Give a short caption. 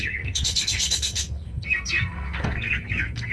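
Budgerigars chattering and warbling.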